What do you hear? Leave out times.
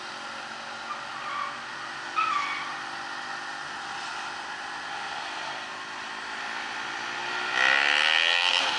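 Bajaj Pulsar NS 200's single-cylinder engine running steadily under way, heard from the rider's seat over wind noise.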